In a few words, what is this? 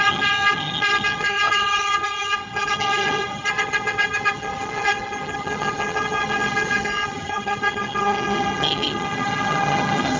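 car horn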